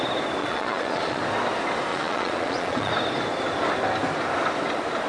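Steady background noise with no clear single source, crossed a few times by a faint, rapidly pulsed high trill.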